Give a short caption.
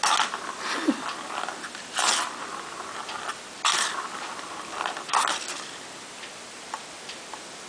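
A plastic ball rolling around the track of a cat's circular plastic ball-track toy as the cat bats it, with about five sharp clattering knocks of ball and paw against the plastic and a rolling rattle between them.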